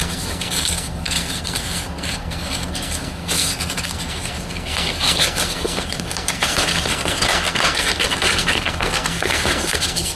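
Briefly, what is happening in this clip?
Stiff paper packaging crinkling and rustling as hands unfold a folded paper tea package and handle paper tea sachets.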